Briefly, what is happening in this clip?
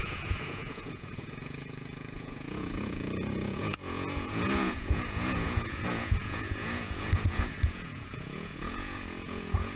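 AJP SPR 310 enduro motorcycle's single-cylinder four-stroke engine, revving up and falling back over and over as the throttle is worked at trail speed. Scattered sharp knocks and clatter come from the bike going over rough ground.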